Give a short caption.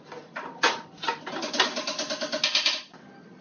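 Makita 18V cordless impact driver driving screws into pallet-wood framing in repeated bursts of rapid hammering, with short pauses between screws.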